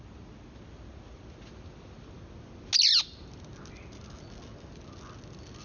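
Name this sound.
parakeet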